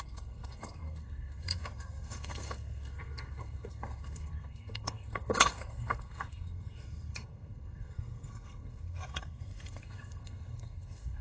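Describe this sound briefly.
Metal clinks and knocks as a motorcycle's stator cover is worked loose and pulled off the engine case by hand.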